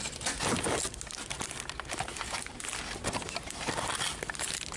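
Close crinkling and rustling handling noise with many small irregular crackles.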